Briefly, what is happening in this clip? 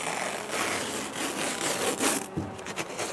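Red-striped peel ply fabric being ripped off cured epoxy over foam core blocks.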